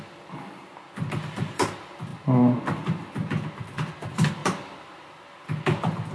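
Laptop keyboard keys clicking softly in irregular runs of typing, with a short hum from a man's voice about two seconds in.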